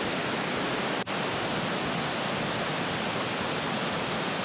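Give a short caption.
Multi-tiered waterfall: a loud, even rush of falling water.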